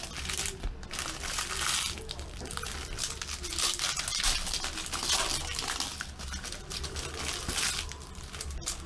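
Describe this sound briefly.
Sports card pack wrappers crinkling and tearing as packs are ripped open, a continuous stream of crackles and rustles.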